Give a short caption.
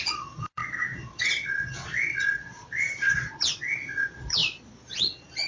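White-rumped shamas calling in a breeding cage.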